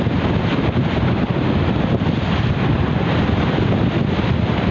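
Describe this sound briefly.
Strong wind buffeting the microphone, with waves breaking and splashing against the shoreline boulders.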